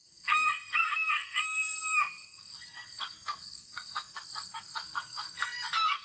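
Rooster crowing: one broken cock-a-doodle-doo about half a second in, followed by a run of short, rapid clucks. A steady high-pitched hum sounds underneath.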